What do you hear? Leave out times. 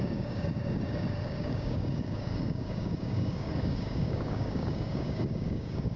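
Motorcycle running on the move, its engine noise mixed with wind buffeting the microphone.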